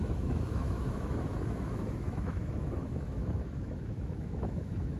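Heavy surf from a rough sea breaking and washing up a sandy beach: a loud, steady rushing rumble of waves.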